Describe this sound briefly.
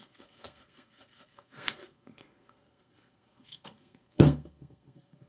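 Chunky silver glitter trickling from a cupped hand onto slime and the table top: a long run of faint, fast little ticks.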